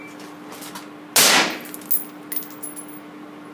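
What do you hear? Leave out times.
A faint shot-timer beep.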